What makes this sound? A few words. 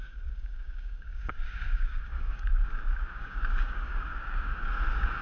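wind noise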